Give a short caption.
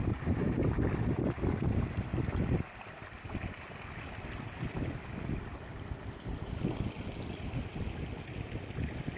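A shallow stream trickling.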